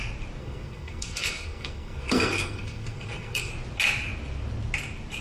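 A handful of light metallic clicks and taps at uneven intervals, the loudest about two and a half seconds in, as the metal parts of a mortise lock body are handled while its latch bolt is turned round.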